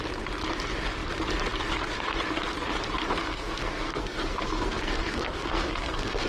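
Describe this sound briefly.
Bicycle being ridden: a steady rolling noise with many small ticks and rattles.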